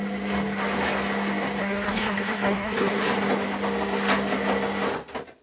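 Zanussi Lindo300 front-loading washing machine running in its rinse cycle: a steady hum with a dense rushing, crackling noise that fades in, holds for about five seconds, then stops.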